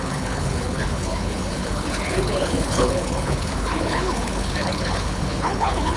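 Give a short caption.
Street ambience: faint voices of people nearby over a steady traffic hum.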